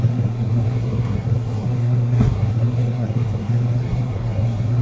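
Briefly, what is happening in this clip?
Steady low machine hum of commercial kitchen equipment, with a few knocks of a wooden rolling pin on a stainless-steel bench as dough is rolled out.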